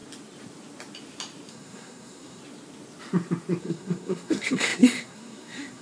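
A woman laughing in a quick run of short bursts for about two seconds, past the middle. Before that there are only faint light ticks and rustles from the cats wrestling on the carpet.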